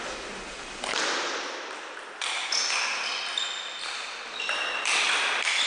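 Table tennis rally: the ball clicking off the bats and the table about every half second, with short high squeaks between the hits.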